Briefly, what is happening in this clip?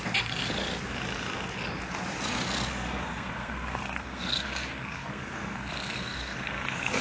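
A tabby-and-white street cat purring steadily while being stroked.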